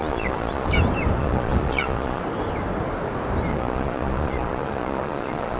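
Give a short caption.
Young golden eagle calling.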